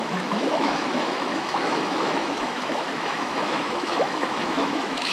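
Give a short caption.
Stream water running and trickling steadily.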